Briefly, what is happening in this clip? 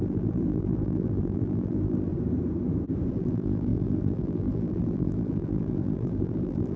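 Jet engine roar inside the cabin of a Boeing 737-800, its twin CFM56-7B27 turbofans at takeoff power through liftoff and the first climb. The noise is a steady, loud, deep rumble with no change in level.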